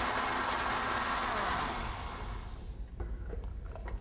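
Countertop blender running as it purées spinach soup, switched off about two seconds in and winding down. A few light knocks follow.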